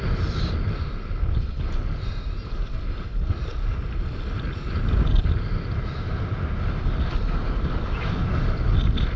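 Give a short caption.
Wind buffeting the microphone in a heavy, uneven rumble, over sea water sloshing and splashing around a paddleboard.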